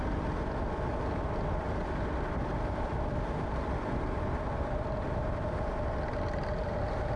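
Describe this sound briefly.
Steady running noise of a vehicle under way: a constant low rumble with an even hum over it, unchanging throughout.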